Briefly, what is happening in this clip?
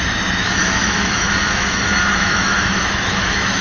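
Electric motor and propeller of a small radio-controlled aerobatic model airplane buzzing steadily, its whine rising and falling again and again as the throttle is worked through hovers and manoeuvres.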